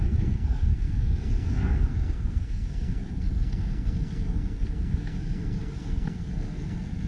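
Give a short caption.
Wind buffeting an action camera's microphone on open water: a loud, uneven low rumble that swells and drops throughout.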